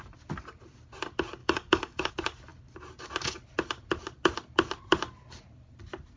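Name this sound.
pencil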